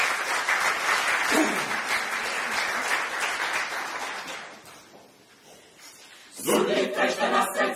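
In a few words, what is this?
applause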